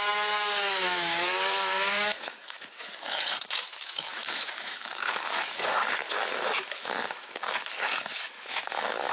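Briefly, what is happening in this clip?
Stihl chainsaw cutting through thick lake ice, the engine note dipping and recovering as it bogs under load.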